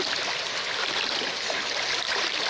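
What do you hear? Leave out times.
Shallow, rocky river flowing: a steady rush of water, with a few small splashes.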